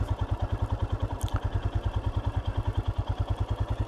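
Royal Enfield Himalayan single-cylinder motorcycle engine running slowly and steadily, its exhaust beating in even low pulses about a dozen times a second.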